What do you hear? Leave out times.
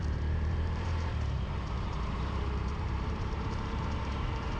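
Motorcycle running steadily along a road under a heavy low rumble, its engine note drifting up and down, with scattered light clattering.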